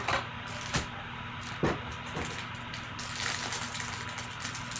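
Cellophane wrapper on a stack of trading cards crinkling and rustling as it is handled and opened, with three sharp clicks in the first two seconds.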